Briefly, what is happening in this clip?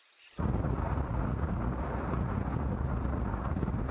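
Heavy wind noise on the microphone.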